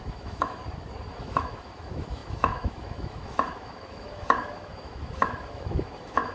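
Cleaver slicing garlic cloves on a wooden cutting board: the blade knocks on the board in slow, even chops, about one a second.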